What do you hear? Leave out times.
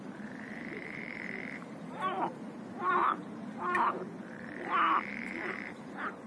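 Frogs croaking in a pond chorus: long high trills and a run of short rattling croaks.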